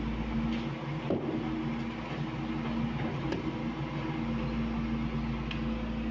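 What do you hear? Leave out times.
SANY 140 hydraulic excavator's diesel engine running steadily under digging load, with a handful of short sharp knocks scattered through as the bucket and boom work the soil.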